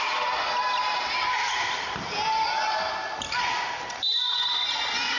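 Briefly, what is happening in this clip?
Children shouting and calling out in drawn-out, high voices in a reverberant gymnasium.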